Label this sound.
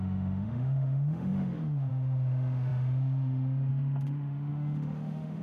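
car engine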